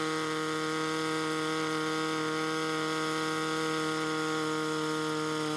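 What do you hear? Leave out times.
Portable fire pump engine running hard under load, pumping water through the hoses to the nozzles.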